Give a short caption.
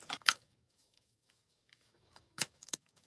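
Irregular clicks, taps and clinks of hands and tools working on metal plumbing fittings and electrical parts of an electric water heater installation.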